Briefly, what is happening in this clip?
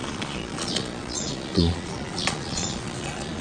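A metal spoon tipping flour into a ceramic bowl.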